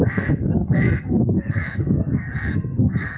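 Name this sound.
guineafowl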